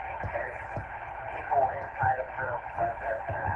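Police radio dispatch from a Uniden HomePatrol-II scanner, replayed through a computer's speakers: a dispatcher's voice, thin and narrow, over steady radio hiss.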